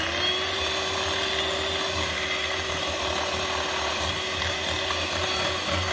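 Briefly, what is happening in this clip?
Electric hand mixer running, its beaters creaming butter, sugar and oil in a glass bowl.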